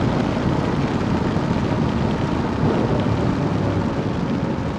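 Steady wind rush and wet-road noise of a Suzuki SV650S motorcycle ridden at speed in the rain, with its V-twin engine running underneath, heard from a rider-mounted camera with wind on the microphone.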